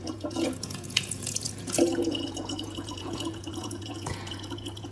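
Thin stream of tap water pouring into a plastic water bottle, trickling and splashing in irregular small drips.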